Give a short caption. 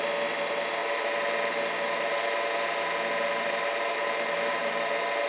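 A 1x30 belt sander's motor running steadily while the steel wheel of a pizza cutter is ground against the coarse 220-grit belt.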